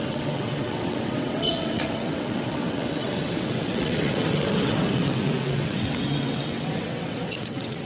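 Steady background noise, like distant traffic or a fan, with one sharp click about two seconds in. A few crisp crackles come at the very end as a piece of grilled rice paper is bitten.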